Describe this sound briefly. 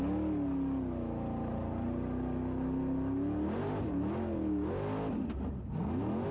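Formula Offroad hill-climb buggy's engine revving hard, its pitch rising and falling over and over, heard from inside the cockpit.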